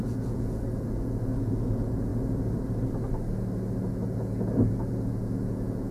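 Car engine running at low speed, a steady low hum, with one short knock just under five seconds in.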